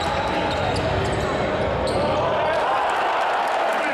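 Basketball arena din during live play: a steady mass of crowd voices, with the ball bouncing on the hardwood court.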